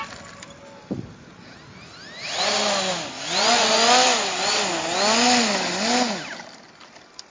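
RC plane's electric brushless motor and propeller, driven by an Emax BLHeli 40A ESC set to two-way reverse-thrust mode. It spools up about two seconds in, then revs up and down repeatedly, about once a second, as the throttle is worked, and winds down near the end.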